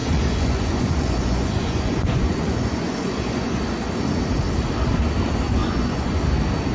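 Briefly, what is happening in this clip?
R188 subway train standing in the station with its doors open, a steady low rumble of its running equipment.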